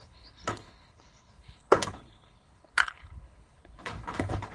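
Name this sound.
cordless drill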